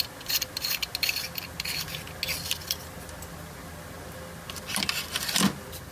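Small metal clicks and scrapes of a steel Hagen's pen gun being handled and its knurled end turned in the fingers, with a louder knock a little before five and a half seconds in, after which the sound cuts out.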